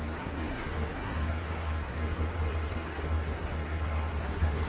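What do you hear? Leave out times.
Steady low hum and hiss of room background noise, with a few faint keyboard clicks as a command is typed on a laptop.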